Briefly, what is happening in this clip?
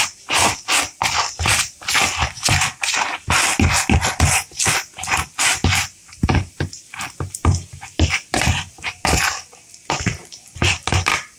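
Hands mixing and kneading a coarse semolina and flour dough with lukewarm water in a plastic bowl, making rapid, irregular strokes with short gaps.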